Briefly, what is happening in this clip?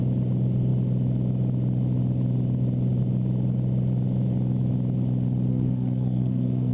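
Cessna 206's six-cylinder piston engine and propeller droning steadily in flight, heard from inside the cockpit.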